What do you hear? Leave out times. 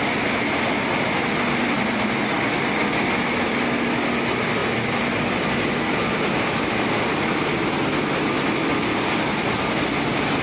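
Constant loud machinery din in the engine room of a dual-fuel diesel-electric LNG carrier, with a low hum that swells and fades.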